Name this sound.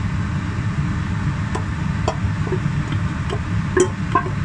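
spatula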